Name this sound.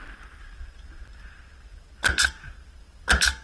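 nail gun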